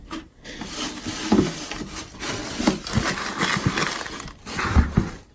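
Thin plastic bin liner rustling and crinkling as a hand pushes rubbish down into the bin, with a few soft knocks, the loudest near the end.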